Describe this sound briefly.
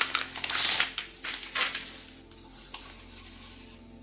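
Soft plastic packaging pouches crinkling and rustling as they are handled and torn open, in irregular bursts.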